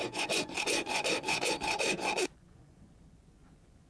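Hand file rasping back and forth on a cast silver Tuareg cross, in a quick, even run of strokes. It cuts off suddenly about two and a half seconds in, leaving only faint background.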